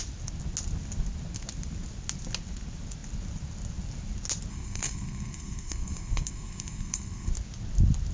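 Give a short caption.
Wood campfire crackling: irregular sharp pops from the burning logs.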